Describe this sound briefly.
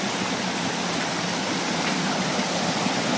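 Water rushing and splashing as it runs in thin sheets and small cascades down a smooth sloping rock face: a steady, even rush.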